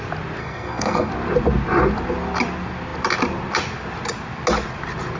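Light, irregular metallic clicks and taps as a steel square is set and shifted against a turbocharger's turbine flange and a steel table.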